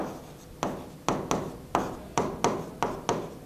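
Pen tapping and scraping on the surface of an interactive touchscreen whiteboard as handwriting is written: a string of sharp taps at uneven spacing, about three a second.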